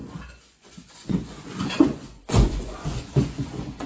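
Plastic wrapping rustling and crackling as a crib panel is dragged out of its cardboard box, with a dull knock of the panel against the box about two and a half seconds in.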